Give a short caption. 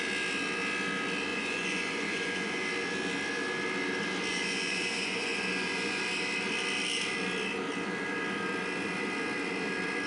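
CNC milling machine spindle running with a steady whine while an end mill cuts dry through the bore of a cast iron part, the harsh cutting noise swelling and fading.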